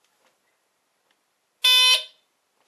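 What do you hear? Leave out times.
Smoke detector's alarm sounding as it is tested.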